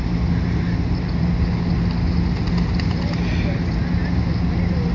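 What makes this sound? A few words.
background hum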